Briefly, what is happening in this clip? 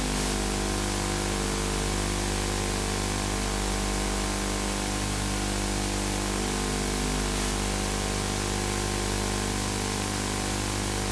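Steady electrical hum with a layer of hiss: recording noise, with no hoofbeats or voices standing out.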